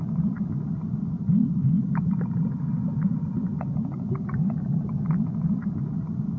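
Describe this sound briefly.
Low, steady underwater rumble of an aquarium, full of small bubbling blips and faint ticks.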